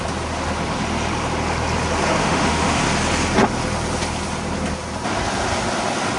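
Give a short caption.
Wind and rushing sea on a yacht under sail, with wind buffeting the microphone and the wash surging and easing.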